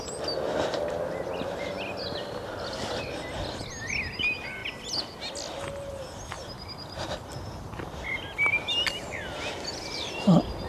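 Birdsong from a European robin and a common blackbird: short whistled and warbling phrases, one every second or two. A faint steady hum sits underneath in the first half.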